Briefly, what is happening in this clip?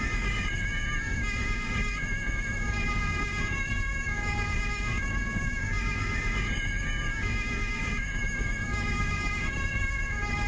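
German two-tone police siren (Martinshorn) sounding continuously in an even high–low alternation, heard from inside the car over steady engine and tyre noise.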